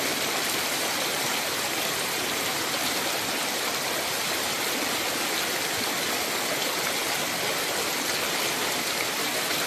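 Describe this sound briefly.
Mountain stream rushing and splashing over rocks, a steady loud hiss of water.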